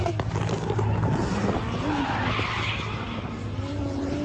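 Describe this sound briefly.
Drift car sliding through a gymkhana course, its engine revving up and down over a continuous scrub and squeal of the tyres.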